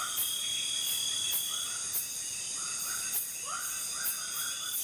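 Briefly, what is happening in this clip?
Night chorus of insects and frogs by a forest river.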